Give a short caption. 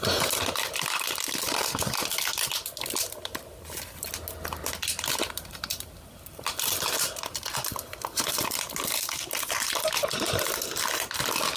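Foil wrapper of a Pokémon trading card booster pack being torn open and crinkled by hand.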